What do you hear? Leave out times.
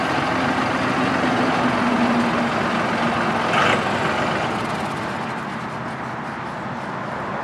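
Massey Ferguson 2607 utility tractor's diesel engine running as the tractor drives with its front loader.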